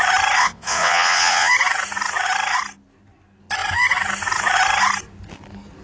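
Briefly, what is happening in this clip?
A large wading bird calling.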